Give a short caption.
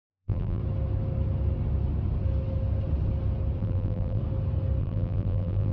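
Cabin noise of a moving intercity bus, heard from inside.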